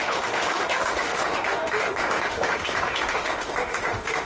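Scattered hand clapping and applause from spectators, greeting a goal; the claps come fast and are heard one by one.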